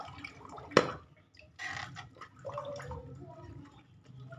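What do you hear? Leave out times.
Dishes being washed at a stainless steel kitchen sink: scattered clinks and knocks of plates and bowls.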